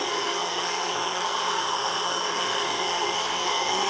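Countertop blender running steadily, pureeing a peach soup of cooked peaches, cream and yogurt. Its motor pitch rises slightly near the end.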